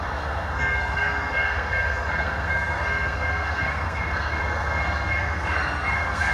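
Three GE diesel-electric locomotives approaching under power, their engines giving a steady low drone over the rumble of the train. From about a second in, a locomotive air horn is held as one long, steady, multi-note chord.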